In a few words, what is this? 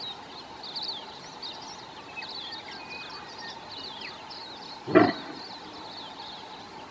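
deer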